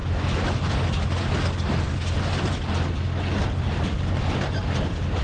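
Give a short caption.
Farmall M tractor engine running steadily as it drives a New Holland Hayliner 269 square baler, with continuous clattering and knocking from the baler's moving parts.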